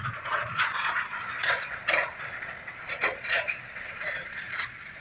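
Battery-powered plastic toy train running on plastic track: a steady high motor whine with a string of sharp plastic clicks and clatters.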